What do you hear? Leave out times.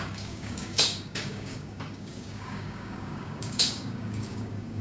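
A handful of sharp, separate clicks and knocks from objects being handled and set down.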